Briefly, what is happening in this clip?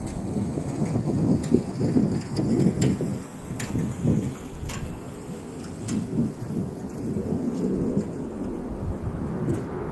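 Strong gusty wind buffeting the microphone: a low rumble that swells and drops with each gust.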